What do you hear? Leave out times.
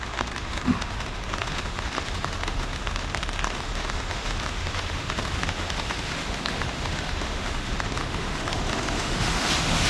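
Light rain falling steadily, with many small scattered drop taps.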